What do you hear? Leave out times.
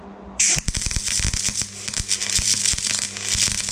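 MIG welder laying two short welds on steel.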